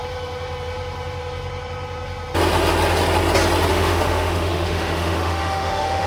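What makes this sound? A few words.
tractor snowblower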